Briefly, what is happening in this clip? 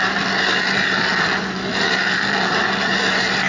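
A backhoe loader's engine hums at a steady pitch while a Dipperfox SC600 stump crusher on its arm cracks and scrapes through a tree stump.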